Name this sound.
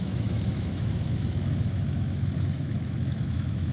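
aircraft engine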